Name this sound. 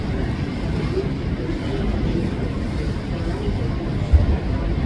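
ambient rumble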